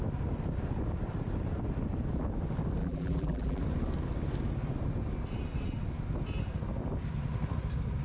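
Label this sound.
motorcycle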